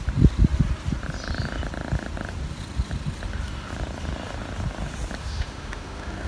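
Tabby kitten purring faintly while being scratched under the chin, with soft irregular bumps close to the microphone.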